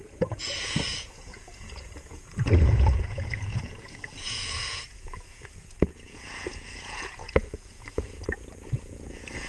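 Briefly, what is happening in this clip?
A diver breathing through a regulator underwater: a hissing inhale.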